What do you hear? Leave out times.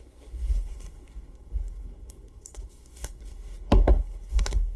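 Glossy Panini Prizm trading cards being handled and slid against one another.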